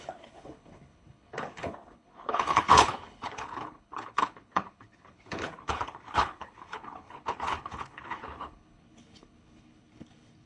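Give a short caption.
Plastic packaging and a model tank wagon being handled.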